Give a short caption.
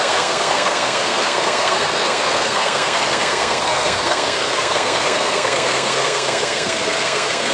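Water washing and splashing over a rocky shore edge, a steady rush with no pause.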